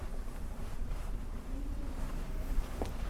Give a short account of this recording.
C'est l'heure de la sieste chez les petite section de l'école Jean Rostand, It's nap time at Jean Rostand